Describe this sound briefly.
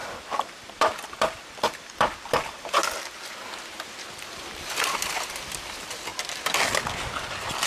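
Bamboo being chopped with a blade.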